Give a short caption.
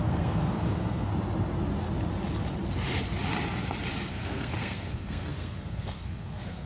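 Outdoor forest ambience: a low wind rumble on the microphone under a steady high hiss.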